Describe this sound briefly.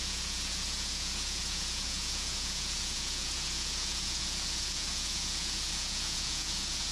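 Scania R380 truck's diesel engine running steadily while the Schwarzmüller tipper body is raised hydraulically.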